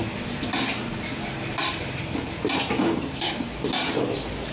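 Metal spatula stirring pounded cassava leaves in an aluminium wok, knocking and scraping against the pan's side in irregular clinks about once a second.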